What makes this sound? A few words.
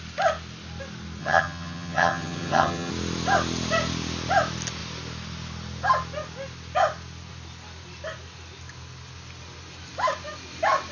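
dog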